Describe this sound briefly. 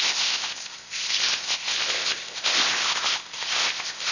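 Dry bamboo leaves crackling and crumpling as they are grabbed by the handful and pushed down into a hole in the ground.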